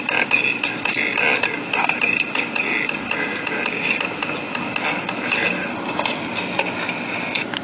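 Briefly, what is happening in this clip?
Playback from a small Sony voice recorder's speaker of an earlier take.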